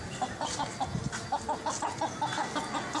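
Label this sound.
chicken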